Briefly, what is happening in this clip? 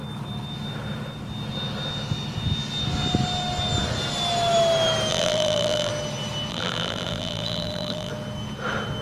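Dynam Me 262 RC jet's twin electric ducted fans whining as it flies by on a low pass.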